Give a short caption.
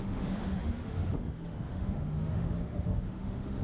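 Street traffic heard from a moving bicycle.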